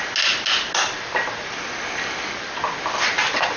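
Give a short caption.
Hand tool clicking and clinking on the metal housing and bolts of a Hangkai 3.6 hp outboard motor as it is unbolted.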